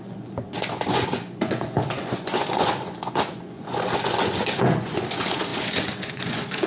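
Sealed plastic bags of small Mega Construx plastic bricks being handled: crinkling of the bags mixed with clicking and rattling of loose pieces inside. It starts about half a second in.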